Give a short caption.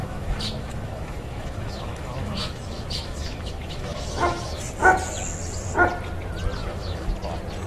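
Brief animal calls scattered over a steady low rumble.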